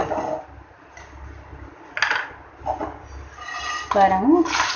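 A wooden spatula scrapes dry-roasted dal and dried red chillies around a nonstick pan with a few knocks. Near the end the pan is tipped over a steel plate and the dry grains rush and rattle onto it.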